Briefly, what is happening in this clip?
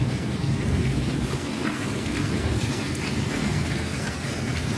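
Heavy rain falling steadily on a wet concrete courtyard.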